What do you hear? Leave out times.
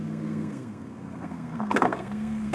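A pickup truck with a snow plow runs its engine, its pitch rising and falling as it backs up and pulls forward. A few sharp knocks and two louder rushing bursts of noise come as it clears snow.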